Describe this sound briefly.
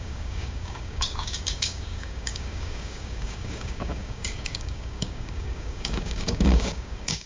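A cardboard LEGO set box being opened by hand: scattered taps and clicks.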